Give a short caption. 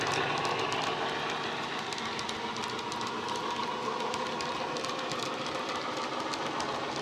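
Hornby Class 50 model locomotive's DCC sound decoder playing a recorded Class 50 diesel engine through an EM2 speaker as the train passes.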